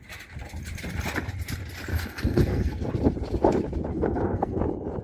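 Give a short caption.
Hand trolley's wheels rolling and clattering over the plank decking of a wooden pontoon.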